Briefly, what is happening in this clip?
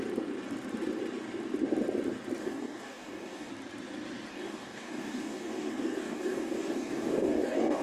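Motorcycle on the move, heard from the bike: engine noise mixed with wind rushing and buffeting over the phone's microphone.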